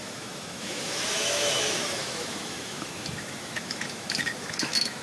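A vehicle passes by, its sound swelling and fading within about a second and a half. About three and a half to four and a half seconds in come a few sharp clicks and taps from a small wooden toy helicopter being knocked against a wicker sofa.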